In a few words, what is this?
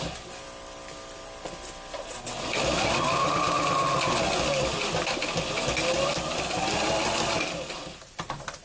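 sewing machine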